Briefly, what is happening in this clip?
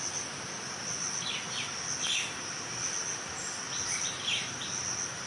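Insects chirping steadily in a high, even trill, faint, with a few short chirps mixed in.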